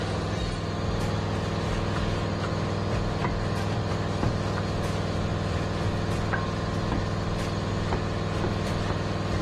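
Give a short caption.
Steady low machine hum with a few faint clicks and knocks on top.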